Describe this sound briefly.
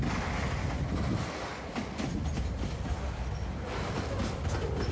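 TasRail freight train's container and empty flat wagons rolling past: a steady rumble of steel wheels on rail with a constant run of sharp clicks as the wheels cross rail joints.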